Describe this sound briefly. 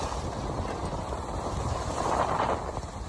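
Wind rushing over the microphone of a skier's phone during a fast downhill run, mixed with the hiss and scrape of skis on packed snow.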